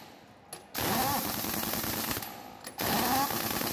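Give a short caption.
Pneumatic impact wrench hammering on a lorry's wheel nuts in rapid rattling bursts.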